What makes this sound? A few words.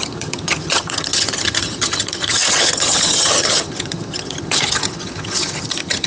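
paper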